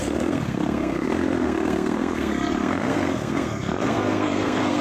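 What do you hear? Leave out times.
Dirt bike engine being ridden hard on a trail, its pitch repeatedly rising and falling as the throttle is worked and gears change.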